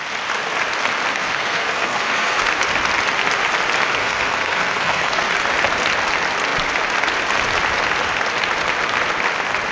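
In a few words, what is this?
audience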